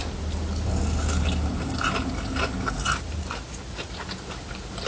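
Person chewing a bite of a boneless mild buffalo chicken wing, with small wet mouth clicks and soft crunches, over a low steady hum.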